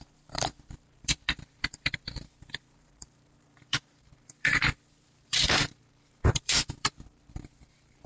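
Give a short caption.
Handling noise on a Dual 1225 turntable: irregular clicks, taps and scrapes as its tonearm and controls are worked by hand.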